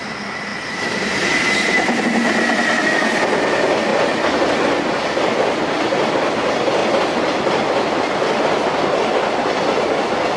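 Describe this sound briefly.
Freight train running past, its wheels clattering over the rail joints.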